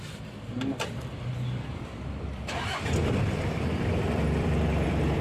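Toyota 2C four-cylinder diesel engine cranked on the key and catching about halfway through, then idling steadily, started through a newly fitted replacement ignition switch. A sharp click about half a second in.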